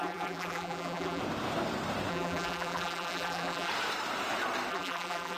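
Excavator demolishing a concrete building: its diesel engine runs steadily under a continuous crunching, grinding and clattering of concrete and debris breaking and falling.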